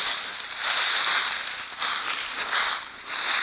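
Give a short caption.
Footsteps crunching through dry leaf litter and brush, with twigs crackling and plants rustling against the walker, in an uneven, irregular rhythm.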